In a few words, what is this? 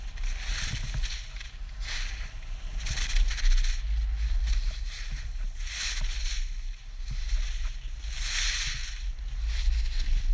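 skis on snow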